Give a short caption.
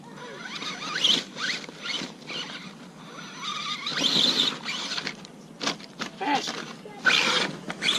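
Scale RC rock crawler's electric drive motor and geartrain whining in repeated on-off bursts as it is driven up a rocky climb, the pitch sweeping up with each burst of throttle. Indistinct voices are mixed in.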